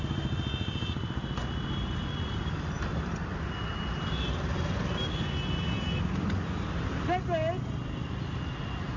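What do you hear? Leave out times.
Road traffic at a busy city intersection: car, scooter and motorcycle engines running and passing in a steady rumble. Short high-pitched tones come and go over it.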